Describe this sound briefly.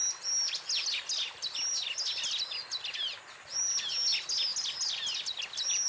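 Bar-winged prinia (ciblek) singing vigorously: a rapid, high-pitched run of sharp chirps and repeated downward-curving notes in quick phrases, broken by short pauses.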